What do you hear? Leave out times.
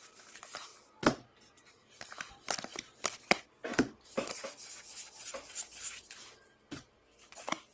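Hands flipping and sorting through a stack of baseball trading cards: a quick, irregular run of sharp flicks and taps, with short rustling slides of card against card.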